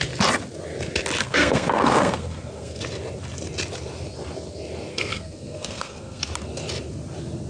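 Hands crushing and crumbling dry lumps of charcoal in a plastic tub: gritty crunches and crackles, loudest about one and a half seconds in, then softer rustling and sifting of the powder.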